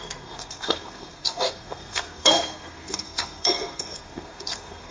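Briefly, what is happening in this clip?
Close-miked chewing of a mouthful of rice and fish.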